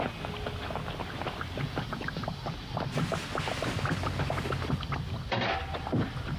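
Kitchen clatter: irregular small clicks and knocks of dishes and utensils, with one loud clash a little before five and a half seconds in.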